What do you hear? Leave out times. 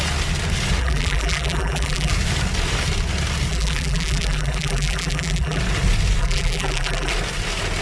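Heavy rain hissing on a car's windshield, heard from inside the moving car over the low, steady rumble of the car driving on a wet road.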